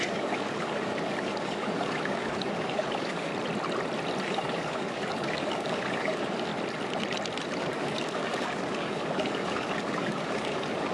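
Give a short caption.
Steady rush of running water, like a small stream.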